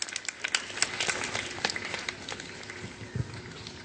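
Scattered hand claps from a group of people, dense at first and thinning out to a few separate claps.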